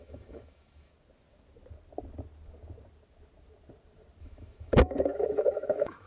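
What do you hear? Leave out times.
Muffled underwater rumble of water moving over an underwater camera housing as the diver swims.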